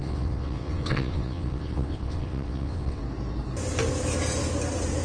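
A steel spoon scooping halwa from a ceramic bowl, with a few light clicks of spoon on bowl. About three and a half seconds in, the sound cuts to a steady sizzling hiss with stirring in a cooking pot.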